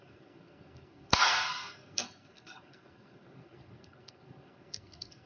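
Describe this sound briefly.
A Focus miniature circuit breaker snapping onto a metal DIN rail in a plastic consumer-unit enclosure.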